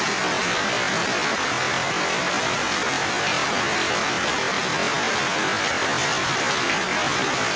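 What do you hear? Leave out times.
Heavy tropical rain pouring steadily onto garden foliage and a paved street, a dense, even hiss that does not let up.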